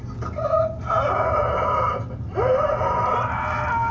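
A man wailing in pain: a short cry, then two long drawn-out wails that rise in pitch at their onset.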